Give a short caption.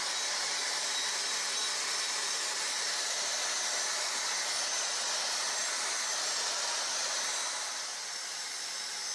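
Ryobi angle grinder running with a high whine, its disc grinding into wood to shape a carving.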